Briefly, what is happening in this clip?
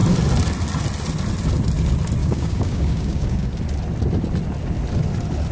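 Inside a car driving in rain: a steady low engine and road drone under rain hitting the windshield and body.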